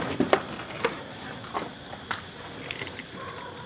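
Crickets chirring steadily at several high pitches, with a few irregular scuffs and knocks close by, most of them in the first two seconds.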